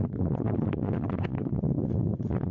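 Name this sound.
engine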